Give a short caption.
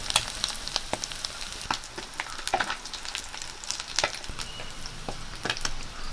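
Marinated anchovies deep-frying in hot oil in a kadai, sizzling steadily with scattered pops and crackles.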